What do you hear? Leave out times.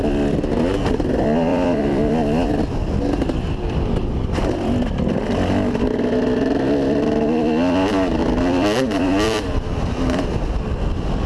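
2003 KTM SX 250 two-stroke motocross engine under way at an easy pace, its pitch rising and falling repeatedly as the throttle opens and closes, heard from a helmet-mounted camera.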